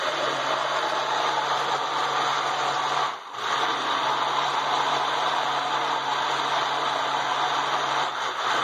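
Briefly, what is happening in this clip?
Countertop kitchen blender running, mixing pie batter.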